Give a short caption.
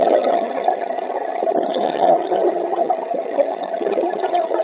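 Underwater sound of a scuba diver breathing through a regulator.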